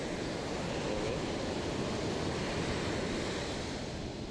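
Ocean surf breaking and washing up a sandy beach, a steady rushing noise, with some wind on the microphone.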